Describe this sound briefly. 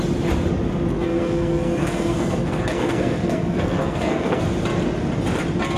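Rotor aluminium die-casting machine and its workshop running: a steady hum under continual metallic clatter, clicks and knocks.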